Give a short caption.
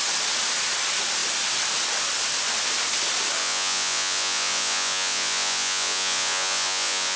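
Steady rush of flowing cave water heard as an even hiss.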